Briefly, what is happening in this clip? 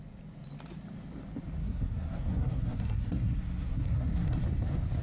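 Jeep Wrangler engine running at low revs on a rock-crawling trail, with the knocks and crunches of tyres and underbody working over rock.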